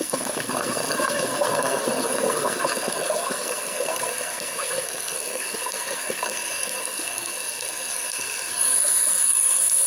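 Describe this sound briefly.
A scuba diver breathing through a regulator, heard underwater.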